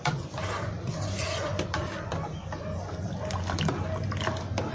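Hot water being stirred in a mug with a plastic spoon: a soft swishing with scattered light clicks of the spoon against the sides, as crushed mothball powder dissolves.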